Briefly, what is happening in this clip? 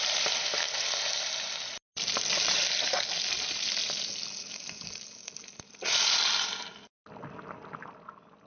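Meatballs sizzling loudly as they fry in a metal pot, in several short takes broken by abrupt cuts.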